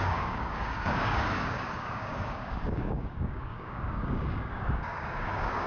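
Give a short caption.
Road traffic going by on a highway: a steady wash of tyre and engine noise that swells and fades as vehicles pass, over a low rumble.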